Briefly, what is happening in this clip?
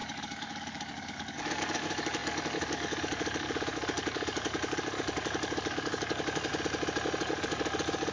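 Yamaha DT 125's single-cylinder two-stroke engine running steadily at idle through an aftermarket Giannelli silencer, with no revving.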